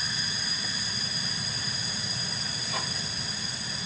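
Gas stove burner running with a steady hiss under a frying pan of heating oil, with a faint tick about two and a half seconds in.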